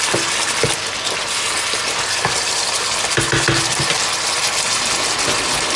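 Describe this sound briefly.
Minced pork and mushrooms sizzling in a frying pan as they are stirred with a wooden spatula, the sizzle slowly growing louder.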